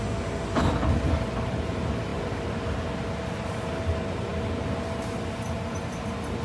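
JR West 201 series train heard from inside the car, its armature chopper control giving a steady whine of several thin tones over the running rumble. A brief loud clatter comes about half a second in.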